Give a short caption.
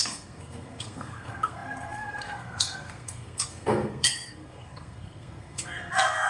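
A rooster crowing several times.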